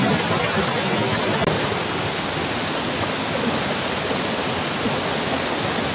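Natural spring water splashing down a rock face and trickling through grass: a steady rush, broken by a brief dropout a little under one and a half seconds in.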